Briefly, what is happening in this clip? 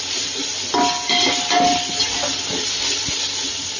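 Onions and ginger-garlic paste sizzling in hot oil in an aluminium pot, with a perforated steel ladle scraping and clinking against the pot as it stirs.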